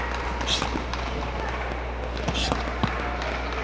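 Live ringside sound of a boxing bout: voices shouting from around the ring, scattered knocks and scuffs of footwork and gloves, and a couple of short sharp hisses, over a steady low hum.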